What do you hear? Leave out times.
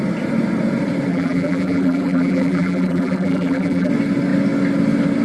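Steady mechanical hum holding one low pitch, like an engine or motor running at idle.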